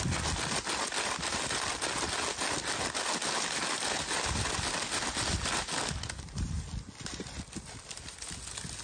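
McDonald's Shaker Fries paper bag shaken hard to coat the fries in seaweed seasoning: fast, rough rustling and crinkling of paper and plastic gloves, with the fries tumbling inside. It eases off about six seconds in to quieter rustling as the bag is opened.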